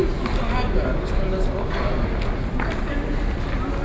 Ludwigsvorstadt-Isarvorstadt, Munich - Walking in the station
Hauptbahnhof, U Bahn, Line U5, Walking in the station
Munich, Germany, 6 May 2014, 21:18